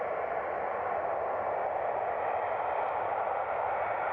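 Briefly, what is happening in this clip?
Boeing 747's four jet engines at high thrust on the takeoff roll.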